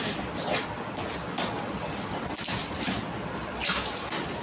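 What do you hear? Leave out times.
Wrapping paper and a cardboard box being handled and torn open by hand: scattered short crackles and taps.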